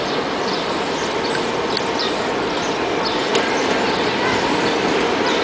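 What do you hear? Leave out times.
Birds chirping over a steady background hum.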